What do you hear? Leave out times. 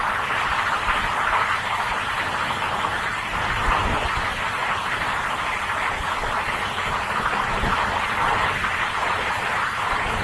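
Steady hiss of background noise on a narration microphone, with a few faint low thumps and one brief high tick.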